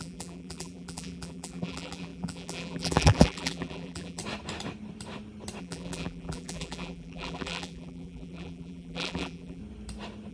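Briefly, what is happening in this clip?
Irregular clicking of a computer keyboard and mouse.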